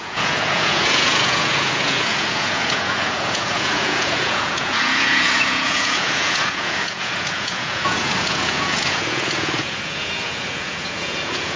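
Busy street ambience: a steady noise haze with traffic and faint voices, and three sharp clinks about six and a half to seven and a half seconds in.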